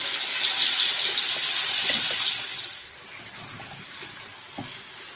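Ground egusi paste going into hot oil in a pot: a loud sizzle starts suddenly, holds for about three seconds, then settles to a quieter frying sizzle with a few faint knocks of the wooden spoon.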